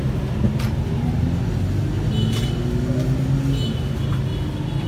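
Steady low rumble of motor traffic, with a few sharp clicks from the steel folding wheelchair frame as it is handled.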